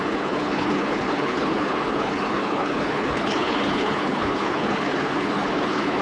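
Steady background hiss with a faint low hum, even and unchanging, with no speech.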